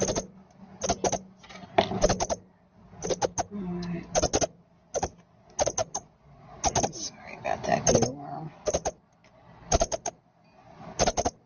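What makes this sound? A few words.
northern cardinal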